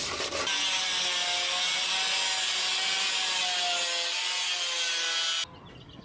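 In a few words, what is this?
angle grinder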